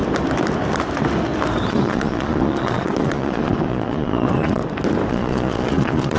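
New Year fireworks and firecrackers going off all over the city: a steady din of distant crackling and popping, cut by irregular sharp bangs, several of them close together in quick pairs.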